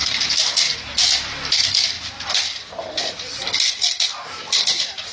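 Irregular sharp clicks and rattles, a couple of clusters each second, from a protection dog's struggle on a bite sleeve while held on a leash.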